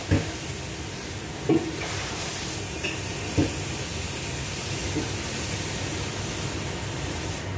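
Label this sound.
kitchen sink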